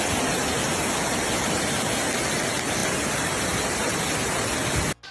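Steady rushing noise of fast-flowing brown floodwater surging down a river channel in heavy rain. It cuts off suddenly near the end.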